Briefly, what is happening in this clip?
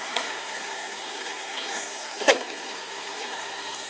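Small electric radio-controlled trucks driving on a dirt track: their motors whine, rising and falling in pitch as they speed up and slow down, with a few sharp knocks as the trucks hit bumps and land.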